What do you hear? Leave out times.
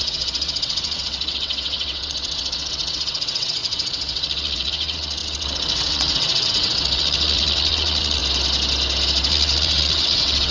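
Recorded sparrow calls played from a loudspeaker as a lure: a dense, continuous high chirping chatter. A low steady rumble runs underneath.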